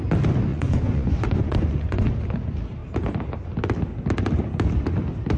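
Aerial fireworks shells bursting in quick, irregular succession, several sharp bangs a second over a continuous low rumble.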